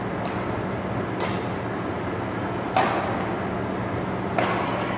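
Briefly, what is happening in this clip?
Badminton rackets striking a shuttlecock in a rally: five sharp, echoing hits.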